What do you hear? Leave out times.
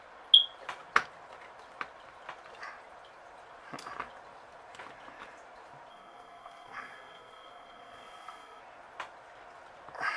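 Small plastic clicks and taps of a nylon zip tie being threaded and pulled tight on a carbon-fibre quadcopter frame.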